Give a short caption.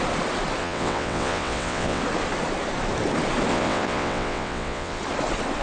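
Ocean waves on a shore.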